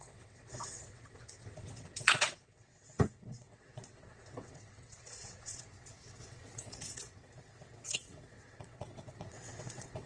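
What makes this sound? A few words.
cooking pan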